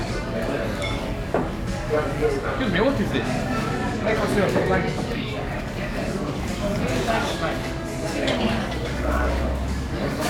A brief glimpse into the facilities of a nameless bar on 7th Avenue somewhere south of Central Park. Mix pre 3, 2 x beyer Lavaliers.